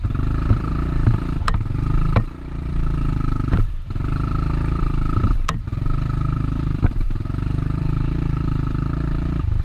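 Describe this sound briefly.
Dirt bike engine running hard under race throttle, with brief drops in level and sharp clicks and knocks scattered throughout.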